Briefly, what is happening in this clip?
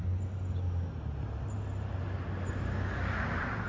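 Roller skate wheels rumbling steadily over pavement.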